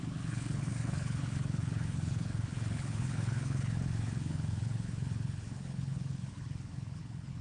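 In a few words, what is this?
vehicle engine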